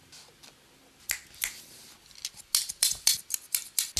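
Plastic hair clamp snapping shut, a series of sharp clicks: two about a second in, then a quicker run at roughly three to four a second toward the end.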